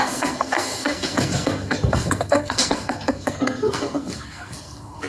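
A rapid, irregular run of sharp clicks, about four a second, loud at first and fading away over about four seconds.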